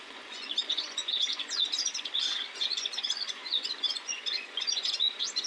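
Caged goldfinch (gulsar) singing: a fast, jumbled run of high twittering chirps and trills that starts about half a second in and carries on without a break.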